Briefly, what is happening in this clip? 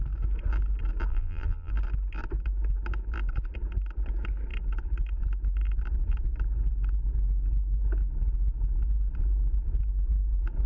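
Mountain bike ride heard from a camera on the rider: a steady low rumble of wind buffeting the microphone, with frequent rattles and knocks as the bike rolls over the bumpy dirt trail.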